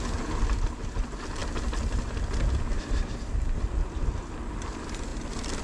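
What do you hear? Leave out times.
Wind buffeting a GoPro action camera's microphone while a full-suspension mountain bike rides a dirt trail, with a steady rumble of tyres on dirt and scattered clicks and rattles from the bike over bumps.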